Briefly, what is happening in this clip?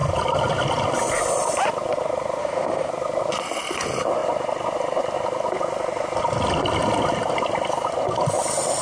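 Scuba breathing heard underwater.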